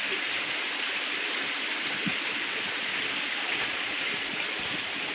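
Steady, even hiss of forest background noise, with no distinct events.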